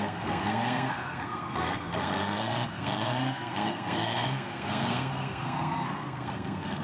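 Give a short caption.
Mud bog truck engine revving hard, its pitch climbing and falling again and again, in quicker repeated bursts in the latter part. The sound breaks off for an instant a few times.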